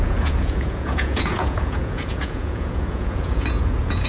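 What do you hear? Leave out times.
Steady low rumble of street traffic.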